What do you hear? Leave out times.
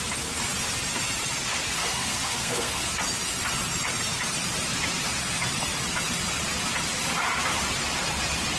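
Large vertical band sawmill running and cutting through a log, a steady loud rushing noise.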